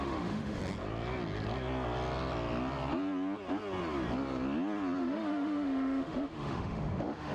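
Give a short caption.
2013 Kawasaki KX250F four-stroke single-cylinder motocross engine, heard close up from on the bike, revving up and dropping back again and again as the throttle is opened and closed.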